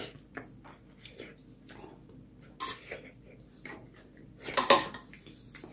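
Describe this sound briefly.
Stainless steel spoon and metal chopsticks clinking and scraping against a stainless steel pot while noodles are stirred and mixed, in scattered knocks with a few longer scraping stretches.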